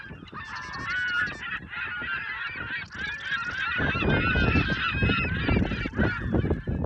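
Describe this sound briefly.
A flock of geese calling, many honks overlapping.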